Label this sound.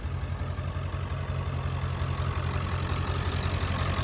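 diesel engine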